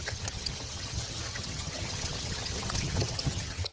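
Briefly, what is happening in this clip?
Hailstones falling and striking the ground and clothing: many scattered sharp ticks over a steady hiss.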